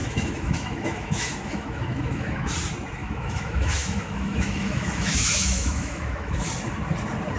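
Stainless-steel passenger coaches rolling past close by: a steady low rumble of wheels on rails, with short bursts of hiss, the loudest about five seconds in.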